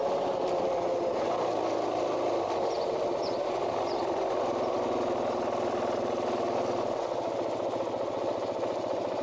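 KTM 500 dual-sport motorcycle's single-cylinder four-stroke engine running at a steady cruise, heard from the handlebars with wind rush. The engine note changes about seven seconds in as the bike slows.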